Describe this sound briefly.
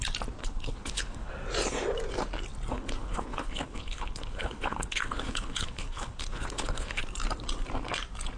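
Close-up eating sounds of sea snails in spicy sauce being bitten and chewed, wet and crunchy, with many sharp clicks and smacks.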